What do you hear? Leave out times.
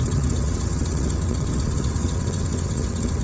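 Holzapfel CH110 twin-cylinder model marine steam engine running on compressed air, with a fast, steady beat.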